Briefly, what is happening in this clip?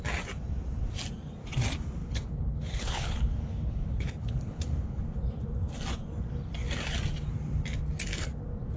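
Steel trowel scraping wet mortar across the back of a bluestone flagstone in many short, irregular strokes, buttering the stone before it is set.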